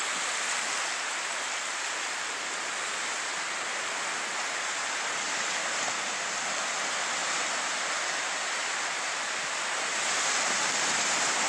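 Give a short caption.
Small surf waves breaking and washing steadily onto a sandy beach, a continuous rushing wash.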